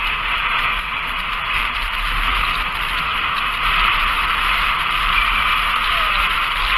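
Steady wind and road noise from a camera riding along on a moving road bicycle: a low rumble of wind buffeting the microphone under a constant hiss of tyres on asphalt.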